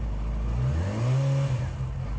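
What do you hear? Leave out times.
Yamaha R6's inline-four engine running.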